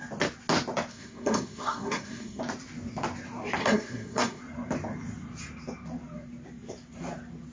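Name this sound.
footsteps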